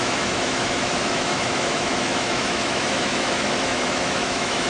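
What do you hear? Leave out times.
VMC220L CNC vertical machining center face-milling a cast housing under flood coolant: a steady hiss of coolant and cutting over a steady spindle hum.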